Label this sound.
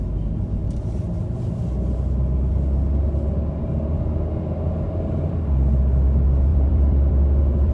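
car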